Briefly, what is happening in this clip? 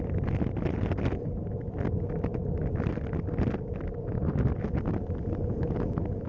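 Wind buffeting the microphone of a camera on a moving road bike, in gusts over a steady low rumble of tyres on the road.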